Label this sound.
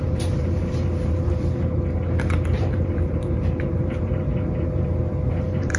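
cat eating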